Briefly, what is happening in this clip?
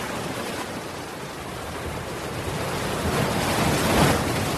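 Ocean surf.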